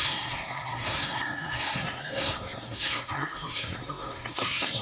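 Insects trilling steadily in the riverside grass: a high, pulsing, continuous trill with a shorter chirp repeating about twice a second. A faint, drawn-out distant animal call sounds in the middle, and a few light clicks come near the end.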